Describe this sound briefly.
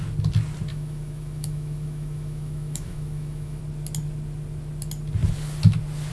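Computer keyboard keystrokes and mouse clicks, scattered and irregular, over a steady low electrical hum.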